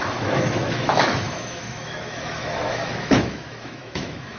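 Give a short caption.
Bowling alley sounds: several sharp knocks and clatters of balls and lane machinery over a steady low hum.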